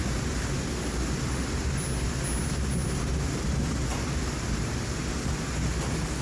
Sound effects > Natural elements and explosions
Thunder rumbling with wind chimes in distance.